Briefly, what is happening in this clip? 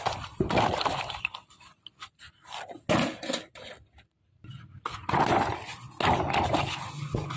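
Inflated rubber balloons handled by hand: fingers rubbing and pressing on the rubber skin in irregular bursts, with a few sharp knocks.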